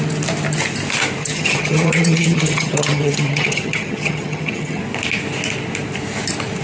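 Mostly near silence, with a few faint clicks and taps of a spoon against a steel mixing bowl as ginger-garlic paste is scraped onto the chicken. A brief faint hum comes about one and a half seconds in.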